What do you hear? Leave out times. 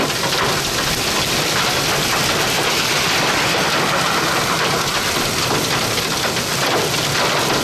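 Heavy wind-driven rain and strong wind in a severe thunderstorm, winds estimated at around 70 mph.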